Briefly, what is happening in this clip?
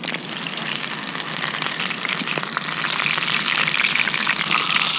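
Food sizzling in a frying pan over a wood campfire.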